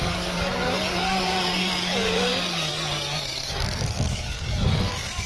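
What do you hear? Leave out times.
Radio-controlled model racing boats running, their small engines buzzing high with a pitch that rises and falls.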